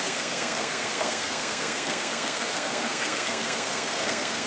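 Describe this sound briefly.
Steady rainfall: an even, unbroken hiss of falling rain.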